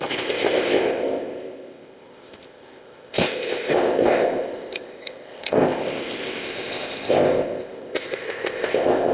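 Paintball markers firing during a speedball game: several sharp cracks in the middle, among longer noisy, rattling stretches of fire and paint hitting bunkers.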